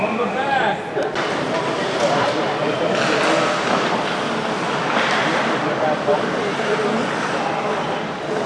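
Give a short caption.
Ice hockey game heard from rinkside: spectators' voices and shouts over repeated knocks and thuds of sticks, puck and boards.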